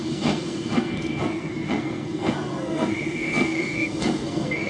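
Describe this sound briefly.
BR Standard Class 4MT 4-6-0 steam locomotive working a train away from a standstill, its open cylinder drain cocks hissing steadily under regular exhaust beats that quicken as it gets under way.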